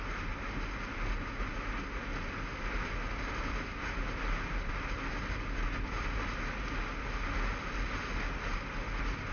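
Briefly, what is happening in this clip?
Steady wind rush and rumble over a helmet-mounted camera on a moving Honda CBF500 motorcycle.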